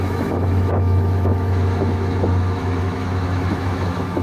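Snowstorm wind blowing across the microphone: a steady low rumble under an even rushing noise.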